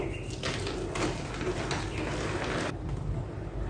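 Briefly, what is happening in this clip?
Blocks of dyed gym chalk crumbled and crushed in the hands: repeated dry crunches and crackles at irregular intervals.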